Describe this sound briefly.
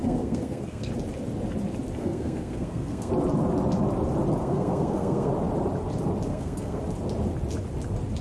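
Steady heavy rain with rolling thunder.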